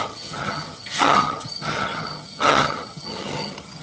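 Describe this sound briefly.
A distressed man breathing heavily.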